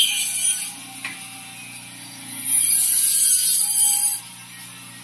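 Electric fish-scaling machine running with a steady motor hum. Bursts of harsh, high-pitched rasping come as a fish is pressed against it, once at the start and again for a longer stretch about halfway through.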